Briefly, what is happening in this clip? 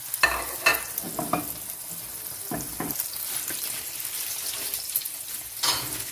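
Omelette of beaten eggs sizzling steadily in hot oil in a non-stick frying pan. A few sharp knocks come through.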